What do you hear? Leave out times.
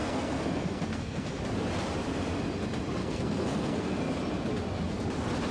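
Freight train of autorack cars rolling past at close range: a steady loud rumble of steel wheels on the rails.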